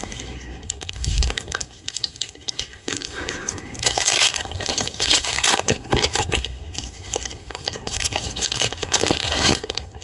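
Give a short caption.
Foil booster pack wrapper of Pokémon trading cards being torn open and crinkled.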